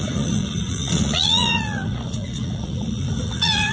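A small tabby kitten meowing twice: a longer high-pitched meow that rises and falls about one and a half seconds in, then a short one near the end, over a steady low hum.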